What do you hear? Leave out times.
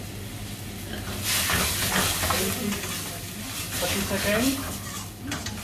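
Chili beef sizzling in a wok over a high gas flame, under a steady low hum.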